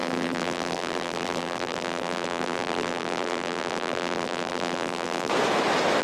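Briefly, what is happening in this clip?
Surf and waves washing steadily in rough water.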